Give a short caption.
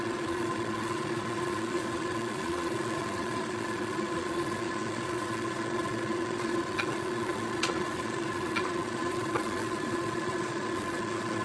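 A steady machine hum with several fixed tones runs throughout over a light hiss.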